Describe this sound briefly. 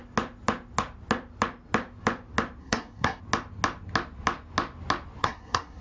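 Mallet striking a carving gouge as it cuts into quarter-sawn oak.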